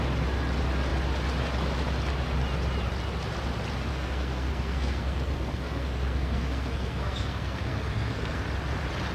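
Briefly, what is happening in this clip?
Sea waves washing against the concrete wave-breaking blocks of a harbour breakwater, a steady noisy wash with a low rumble underneath.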